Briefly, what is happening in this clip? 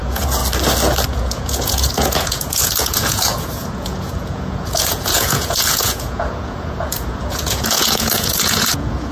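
Thin plastic packaging crinkling and rustling in irregular bursts as parcels are opened by hand: a plastic courier mailer, bubble wrap and plastic bags.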